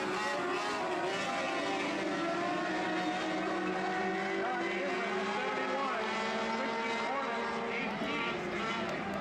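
Several micro mod dirt-track race cars running on the track together, their engine notes overlapping and rising and falling as they circle.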